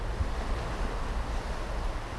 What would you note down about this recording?
At Karavan's "Pasajes", dedicated to Walter Benjamin. Zoom H-1